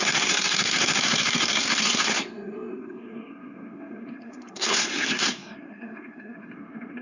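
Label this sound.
typewriter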